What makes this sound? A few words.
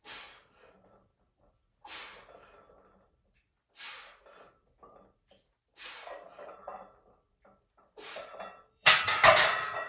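barbell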